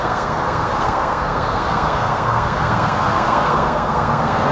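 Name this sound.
background hum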